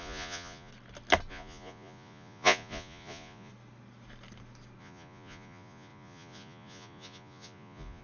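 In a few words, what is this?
packaging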